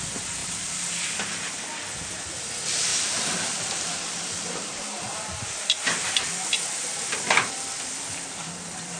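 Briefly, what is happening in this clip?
Ribs sizzling on a gas grill, a steady hiss.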